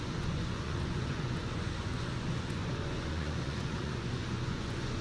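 Paint spray booth ventilation running: a steady low drone with a rush of moving air, even and unbroken.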